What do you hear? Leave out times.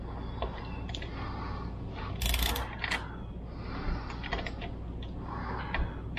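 Scattered sharp clicks and light metal taps from a small hand wrench being worked on the front axle clamp pinch bolts of a Suzuki DR650 fork, with soft handling noise in between.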